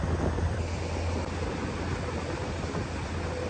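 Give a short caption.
Boat under way: its engine runs steadily with a low rumble and a steady hum, over an even rush of water and wind.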